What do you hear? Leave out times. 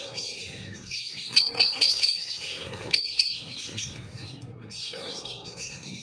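Lovebirds chirping and chattering.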